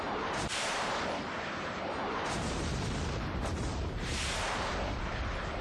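Heavy explosions from a bombardment, a continuous loud blasting and rumbling with no gaps. A deep rumble swells up about two and a half seconds in.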